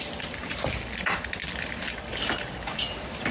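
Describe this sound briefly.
Scattered light clicks and knocks of hands handling objects.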